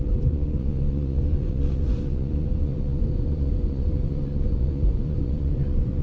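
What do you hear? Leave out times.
Steady cabin noise inside an Airbus A320 airliner on its descent to land: a loud, even, deep rumble of engines and rushing air.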